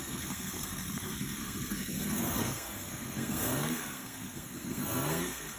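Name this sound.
boat engine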